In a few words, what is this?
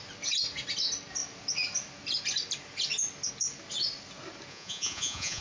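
lovebird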